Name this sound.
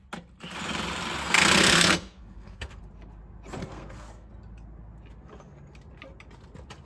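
impact wrench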